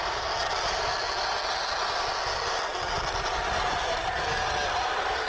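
Wind buffeting the microphone in an uneven low rumble, over a steady hiss.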